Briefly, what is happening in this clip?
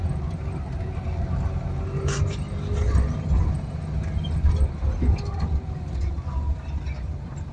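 Maruti Omni van's three-cylinder petrol engine running as the van drives a rough dirt track, heard from inside the cabin, with the body rattling and knocking over the bumps.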